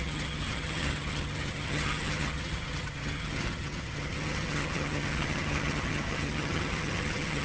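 Small gasoline engine of a wood chipper-shredder running steadily, with a deep rumble underneath that drops away about halfway through.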